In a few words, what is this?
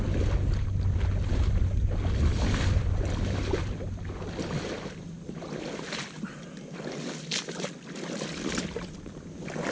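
wading footsteps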